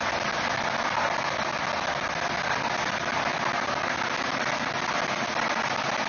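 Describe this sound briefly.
Lottery draw machine running: a steady rushing blower noise with no breaks.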